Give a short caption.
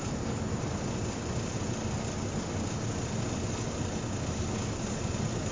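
A bus's engine and road noise heard from inside the cabin: a steady drone and rumble while it drives at speed.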